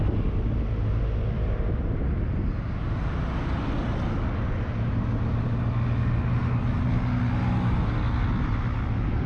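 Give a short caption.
Steady road traffic passing close by on a bridge: engines of cars, three-wheelers and motorcycles swelling and fading over continuous tyre noise.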